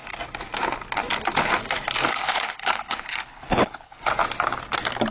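Clear plastic packaging being handled and pulled open, crinkling with a rapid, irregular run of sharp clicks and crackles.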